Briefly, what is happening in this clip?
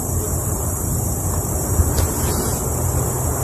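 Insects chirping in a steady high-pitched chorus, with a few faint clicks and scrapes from old caulk being picked off an RV roof by hand.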